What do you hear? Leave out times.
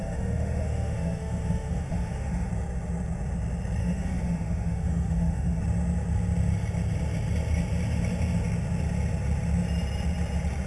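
Mitsubishi Lancer Evolution IX's turbocharged four-cylinder with a cam and exhaust upgrade, idling and rolling at low speed with a steady low rumble.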